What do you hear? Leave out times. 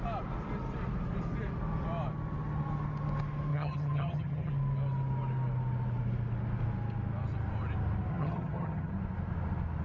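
2014 Dodge Challenger R/T's 5.7 HEMI V8 heard from inside the cabin.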